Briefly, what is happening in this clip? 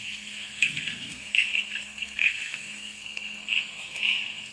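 Male Amboli bush frog (Pseudophilautus amboli) calling.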